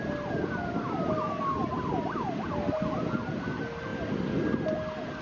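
Park fountain jets splashing, with wind buffeting the microphone. Over it runs a siren-like wail that rises and falls slowly, along with quicker up-and-down sweeps and short held notes.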